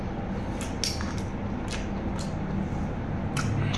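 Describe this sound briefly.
Metal spoon and fork scraping and clicking against a large metal tray as rice and stir-fried pork with basil are mixed, in scattered short clinks.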